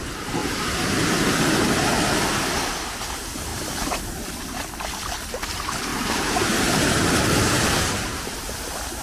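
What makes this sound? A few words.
ocean waves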